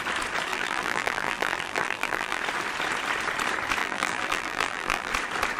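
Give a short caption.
Applause.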